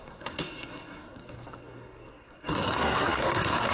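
Refrigerator door ice dispenser: a couple of faint clicks, then about two-thirds of the way in the dispenser motor starts with a steady hum and ice clatters out loudly.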